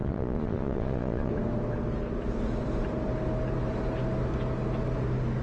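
Car driving along a paved road, heard from inside the cabin: a steady engine hum over road and tyre noise.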